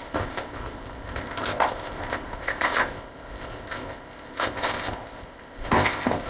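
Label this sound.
card pack wrapper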